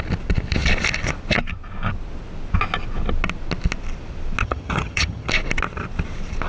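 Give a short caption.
A white-faced capuchin monkey handling and biting at a GoPro camera right against its microphone: irregular scraping and sharp clicking of hands and teeth on the plastic housing, coming in clusters.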